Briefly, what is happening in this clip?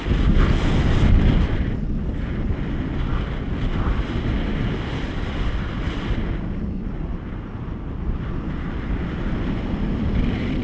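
Airflow buffeting the microphone of an action camera on a selfie stick during a tandem paraglider flight.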